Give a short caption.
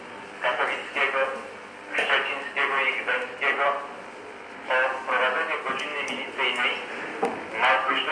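Indistinct speech: a voice talking in short phrases with brief pauses between them.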